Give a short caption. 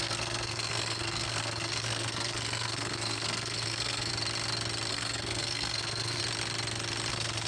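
50-joule petrol jackhammer hammering rapidly and steadily without a break, driving a steel micro-pile rod into firm ground.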